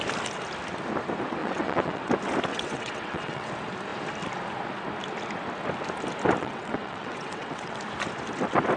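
Wind rushing over the microphone above choppy harbour water, with irregular splashes and knocks of small waves, several close together near the end.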